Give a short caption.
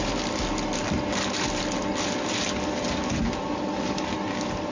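Plastic packaging bag crinkling and cardboard box rustling as a bagged item is pulled out of a shipping box, in irregular crackles with a few louder ones.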